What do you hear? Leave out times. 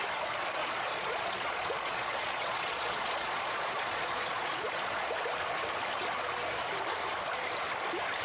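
River rapids: fast water rushing and splashing over rocks in white water, a steady, unbroken rush.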